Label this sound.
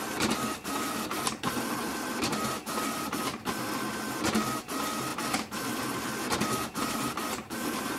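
printer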